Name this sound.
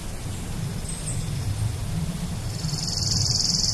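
ambience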